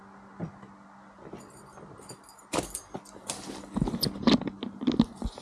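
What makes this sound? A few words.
clatter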